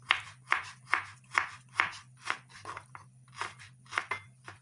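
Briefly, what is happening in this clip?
Kitchen knife slicing raw chicken breast on a wooden cutting board.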